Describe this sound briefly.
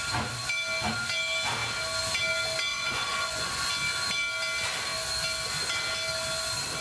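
Steam locomotive passing close by with steam hissing and a steady high squeal.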